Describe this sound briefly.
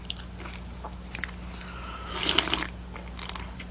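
Mouth-close chewing and crunching of cereal, with scattered small crunches.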